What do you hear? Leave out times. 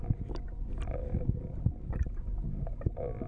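Muffled underwater sound picked up by a submerged camera: a steady low rumble with a wavering drone and scattered knocks.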